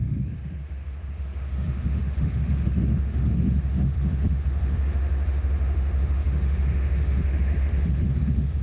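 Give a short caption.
Wind buffeting the microphone.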